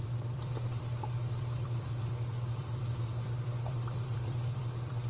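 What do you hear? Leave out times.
A steady low hum over the sizzle of a chicken and vegetable stir-fry cooking in a hot pan as sauce is squeezed into it, with a few faint crackles.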